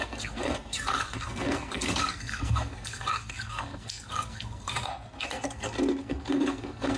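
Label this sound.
ice chewing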